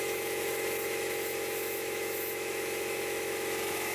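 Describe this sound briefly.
Airbrush spraying in short hissing bursts with gaps between.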